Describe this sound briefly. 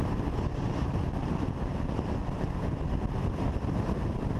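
Motorcycle riding at speed: steady wind rush on the microphone over the engine and road noise.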